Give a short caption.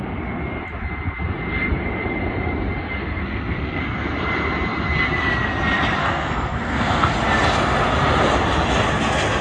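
Airbus A320-family twin-engine jet airliner on final approach, passing low overhead.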